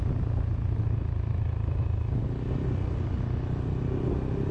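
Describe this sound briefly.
Yamaha Aerox 155 scooter's single-cylinder engine running steadily under way, its pitch shifting a few times as the speed changes, over road and wind noise.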